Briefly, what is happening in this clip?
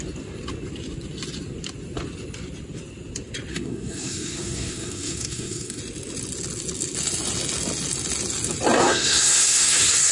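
Butter sizzling and frying in a hot cast iron skillet on a portable gas stove.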